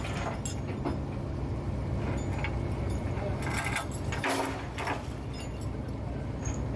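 A fishing boat's engine running steadily, a low rumble, with scattered knocks and clinks on top.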